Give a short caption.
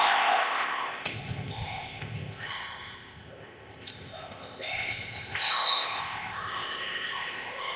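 Volleyball rally on a hardwood gym court: many short squeaks of players' shoes on the floor and the ball being hit, in an echoing hall.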